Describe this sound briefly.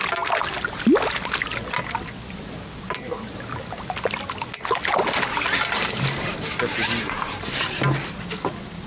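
Small water sounds, trickling and light splashing, with scattered clicks and knocks from fishing gear being handled at the water's edge.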